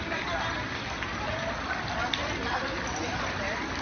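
Indistinct voices of people talking nearby over steady outdoor background noise, with small fountain jets splashing into a pond.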